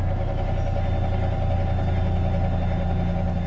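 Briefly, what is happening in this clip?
Steady low rumble.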